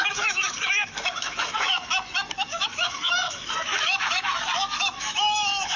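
Several men laughing and shrieking at once, overlapping high-pitched, wavy cackles and cries, with one longer held cry about five and a half seconds in.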